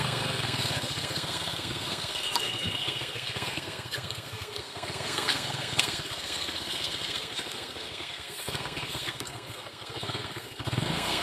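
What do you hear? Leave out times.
Small motorcycle engine running at low road speed, its note rising and easing off several times as the throttle is opened and closed on a slow ride.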